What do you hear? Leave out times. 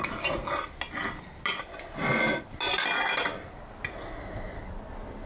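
Metal forks and knives scraping and clinking against plates as pieces of cooked fish are cut off.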